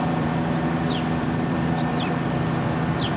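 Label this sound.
jet engine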